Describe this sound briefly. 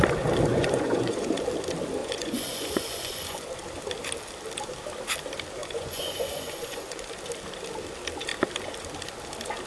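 Scuba regulator breathing underwater: four gurgling bursts of exhaled bubbles, with short high hisses of inhaled air between them.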